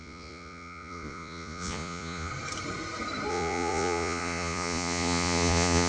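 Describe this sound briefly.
CC 201 diesel-electric locomotive approaching with a train, its engine and wheels on the rails growing steadily louder as it nears.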